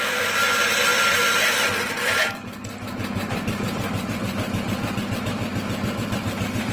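Wheel Horse garden tractor engine started cold on choke. A loud burst of starting noise lasts about two and a half seconds, then the engine settles into a steady, even run.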